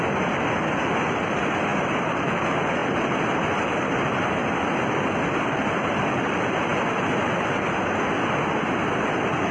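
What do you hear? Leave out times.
Loud rushing of floodwater. First a torrent pours down a mountainside with an uneven, surging noise.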